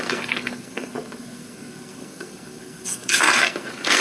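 Sipping a drink through a straw from a plastic cup, with faint slurping and swallowing. Near the end comes a loud rushing, hissing noise.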